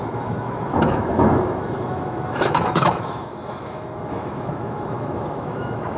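Metal weight plates knocking and clanking together as they are handled on the floor: a couple of duller knocks, then a sharper pair of clanks about two and a half seconds in, over steady gym room noise.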